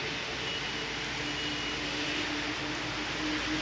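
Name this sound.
rain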